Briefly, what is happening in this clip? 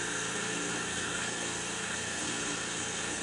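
Yellow Jacket refrigeration vacuum pump switching on and running steadily, pulling a vacuum on an old pressure canner to seal the mason jars inside.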